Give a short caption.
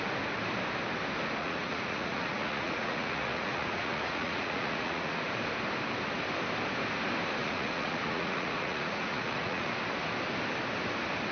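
Heavy rain pouring steadily, with water running off a roof edge.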